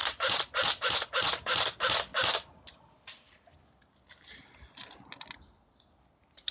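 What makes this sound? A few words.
airsoft gun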